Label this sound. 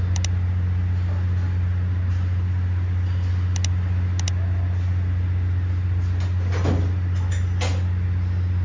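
engine stand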